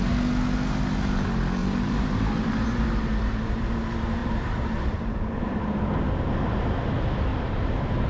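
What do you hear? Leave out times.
Steady road and traffic noise of a car driving along a city street: engine and tyre rumble.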